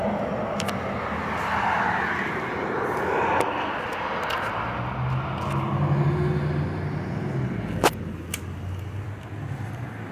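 Outdoor road traffic: a motor vehicle's engine running and passing, loudest around the middle, over a steady rush of background noise, with a few sharp clicks.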